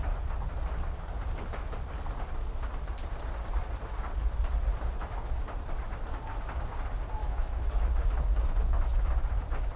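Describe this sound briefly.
Steady rain falling, with many scattered drops ticking.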